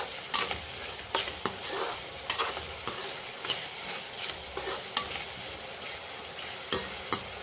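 Minced meat sizzling as it fries in its own released water in a pan, stirred with a metal spatula that scrapes and taps against the pan many times at an uneven pace.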